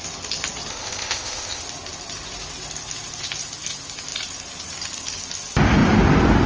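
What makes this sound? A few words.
sizzling meat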